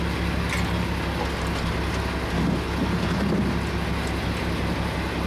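Steady rush of wind and sea noise over the low, even hum of a boat engine running.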